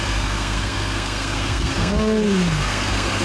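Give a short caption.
Truck engine idling with a steady low hum.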